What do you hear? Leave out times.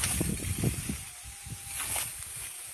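Dry grain stalks rustling and crackling as they are cut and gathered by hand with a sickle, in short irregular bursts.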